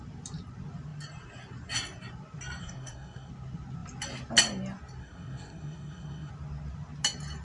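Metal spoon and fork clinking and scraping against a ceramic bowl as food is cut and scooped: a handful of scattered clinks, the loudest a little past halfway.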